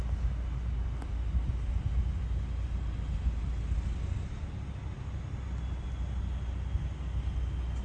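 Steady low rumble of an idling vehicle heard from inside its cabin.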